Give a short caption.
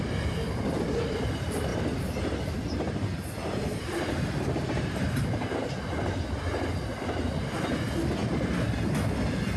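Freight train wagons rolling past close by at steady speed: a continuous rumble of steel wheels on rail, with irregular sharp wheel clicks over the rail joints.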